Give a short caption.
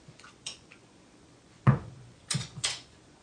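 A Shiba Inu playing with a tennis ball on a wooden floor: irregular light taps and clicks of claws, paws and the ball, a dozen or so spread unevenly.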